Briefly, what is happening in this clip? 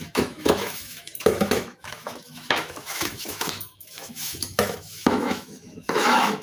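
Tailor's scissors cutting out a blouse sleeve from chalk-marked black material: quick, irregular snips as the blades close again and again.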